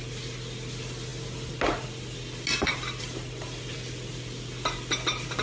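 Ceramic rice bowls and a rice cooker's inner pot knocking and scraping as cooked rice is scooped out by hand: two sharp knocks about one and a half seconds in, then a run of lighter taps near the end, over a steady low hum.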